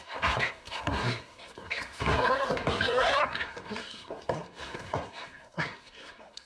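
Jack Russell terrier and Weimaraner play fighting: irregular short bursts of scuffling and panting, with a wavering whine about two seconds in.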